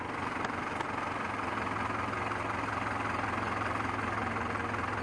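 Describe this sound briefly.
Tractor's diesel engine running steadily while the tractor drives slowly.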